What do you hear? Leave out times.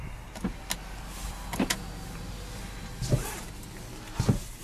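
Someone getting into a car's driver's seat.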